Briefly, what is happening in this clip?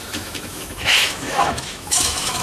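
Copper tubing of a coiled wort chiller being handled against a steel bench and a coiling drum.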